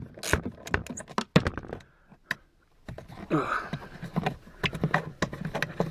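Sharp metallic clicks and clinks from a socket wrench and extension working out the last of a small trim bolt, then after a short pause rubbing and scraping as a hand reaches into the plastic center-console trim.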